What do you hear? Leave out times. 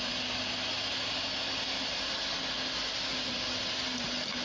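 Corded electric tiller running steadily as it churns through soil: a constant motor hum with a rushing whine.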